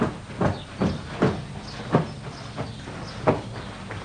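Footsteps in a carpeted hallway, an uneven run of soft thumps about two a second.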